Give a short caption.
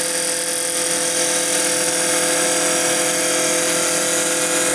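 CNC wood lathe turning a wooden spindle: a steady machine whine with the hiss of the cutter shaving the spinning wood.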